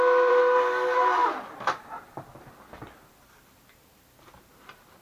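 Twin small electric propeller motors of a lightweight home-built RC plane running with a steady high whine, then winding down and stopping about one and a half seconds in. A sharp knock follows, then faint ticks and rustling as the plane is handled.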